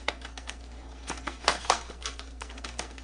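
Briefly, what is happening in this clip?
Screen protector packaging being opened and its contents handled: irregular clicks, taps and rustles of cardboard and plastic, in a few clusters, over a steady low hum.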